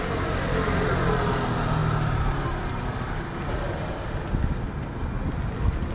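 A motor vehicle passing close by, its sound falling in pitch as it goes past, over steady street traffic noise.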